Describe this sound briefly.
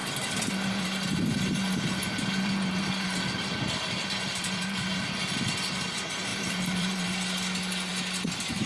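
Wind gusting against the microphone on a windy day, over a steady low hum that fades in and out.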